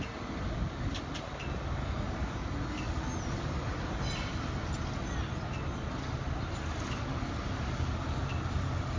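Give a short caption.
Z-class Melbourne trams rolling past close by: a steady low motor and wheel hum over city street traffic.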